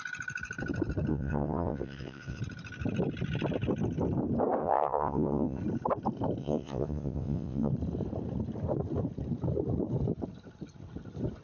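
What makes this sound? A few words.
wind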